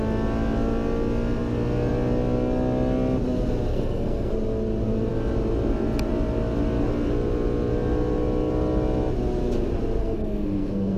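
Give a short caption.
Stroked Honda B18C DOHC VTEC four-cylinder (1943 cc, naturally aspirated, custom header) under hard acceleration, heard from inside the stripped cabin.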